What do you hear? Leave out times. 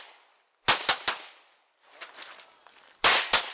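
Pistol gunfire.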